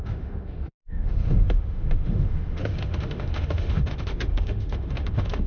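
Inside a car cabin: a steady low engine and road rumble, cut off by a brief dropout about half a second in, then many quick, irregular light ticks over the rumble from about three seconds on.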